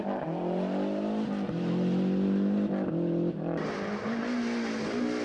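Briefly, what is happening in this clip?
Rally car engine driven hard on a special stage, its pitch repeatedly climbing and dropping as it revs through gear changes and lifts off the throttle.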